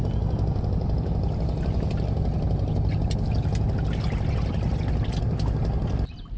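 A steady low rumble with a few light clicks over it, which cuts off abruptly about six seconds in, leaving much quieter faint sounds.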